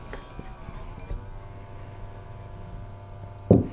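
A few faint metallic clinks, from a gas regulator being handled and fitted onto an H2S calibration gas bottle, over a low steady hum.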